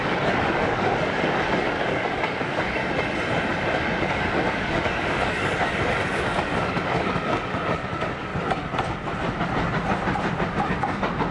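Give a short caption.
Steam locomotive passing at speed with a goods train.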